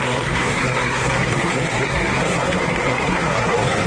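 Ford diesel truck engine idling steadily.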